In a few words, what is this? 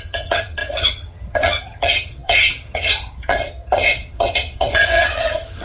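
metal bowl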